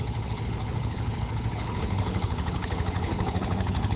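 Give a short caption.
Engine-driven paddy thresher running steadily, its small engine chugging under load as the drum threshes rice straw.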